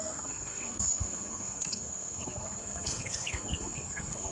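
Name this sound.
room tone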